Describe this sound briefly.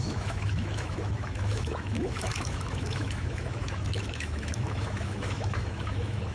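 Water trickling in a koi pond, with scattered short ticks and a steady low hum underneath.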